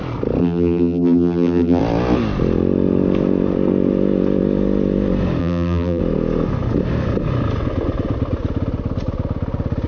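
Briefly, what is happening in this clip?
Yamaha enduro dirt bike's single-cylinder four-stroke engine running under load on a slow trail ride, its pitch rising and falling again and again as the throttle is opened and closed.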